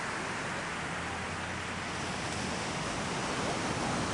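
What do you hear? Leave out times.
Ocean surf washing onto a beach: a steady rushing noise that swells and eases slightly without stopping.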